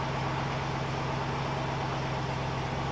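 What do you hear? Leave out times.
BMW 740iL's V8 engine idling steadily, with an even, unchanging note and no revs.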